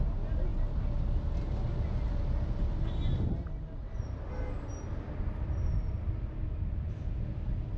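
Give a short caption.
City road traffic heard from a bicycle riding among cars, vans and trucks, with a steady low rumble throughout.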